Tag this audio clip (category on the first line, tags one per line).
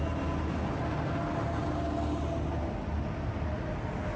Sound effects > Vehicles
highway
road
truck